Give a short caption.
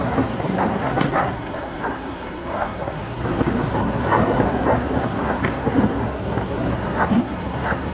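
Daihatsu Terios SUV driving up a slope through deep snow, its engine working and its tyres churning the snow, with a constant rushing noise.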